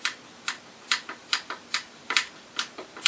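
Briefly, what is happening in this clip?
Screwdriver turning a flathead wood screw through the AK rifle's rear tang into the wooden buttstock.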